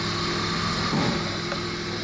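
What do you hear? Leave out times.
BMW M50B20TU 2.0-litre inline-six engine idling steadily.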